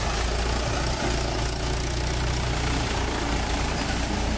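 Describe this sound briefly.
Diesel engines running steadily.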